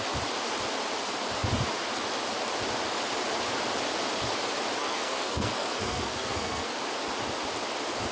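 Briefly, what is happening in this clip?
Steady rushing noise of tropical-storm wind, rain and heavy surf, broken by a few short low thumps.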